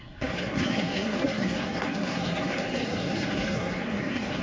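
Kitchen faucet turned on about half a second in, water running steadily into a stainless-steel sink as soapy hands are rinsed under it.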